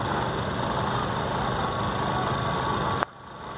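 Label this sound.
cricket bat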